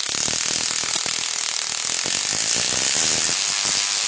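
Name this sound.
Tesla coil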